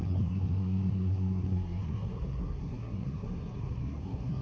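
Car engine idling: a steady low hum that drops in level about two seconds in.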